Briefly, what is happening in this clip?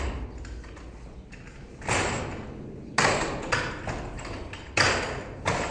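Forearms and hands striking the arms and trunk of a wooden dummy (mook yan jong) while running through the dummy form: a string of sharp wooden knocks, some single and some in quick clusters of two or three, each ringing briefly.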